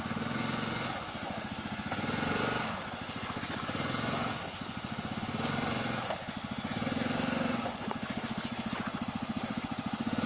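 Four-wheeler ATV engine under load, revving up and easing off in repeated surges as the quad crawls over rocks in a steep rutted gully.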